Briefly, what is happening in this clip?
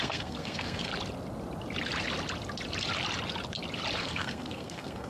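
Shallow water splashing and trickling faintly in short, irregular spurts as people wade and shift an inflatable boat, over a steady low hiss.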